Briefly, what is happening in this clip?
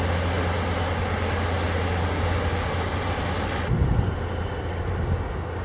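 The low, steady drone of a 1972 inland cargo ship's 1014 hp Caterpillar diesel engine as the vessel sails past, over a broad rushing noise.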